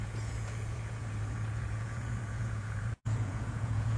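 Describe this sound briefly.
A steady low mechanical hum under outdoor background noise, with a few faint high chirps.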